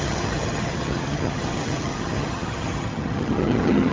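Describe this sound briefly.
JR Kyushu KiHa 125-400 diesel railcar moving through the station with its engine running.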